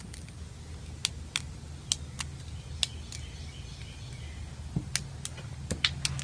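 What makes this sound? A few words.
moth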